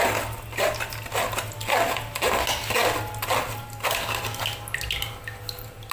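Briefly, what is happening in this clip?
A metal spoon scraping and pressing lemon pulp through a plastic strainer, with juice dripping and trickling into the tub below.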